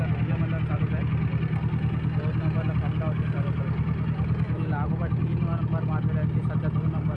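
Motorboat engine running steadily at an even pitch, with faint voices of people talking over it.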